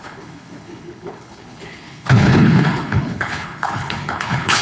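Table tennis rally: the celluloid ball clicking sharply off bats and table in quick succession from a little over two seconds in, starting with a loud low thump.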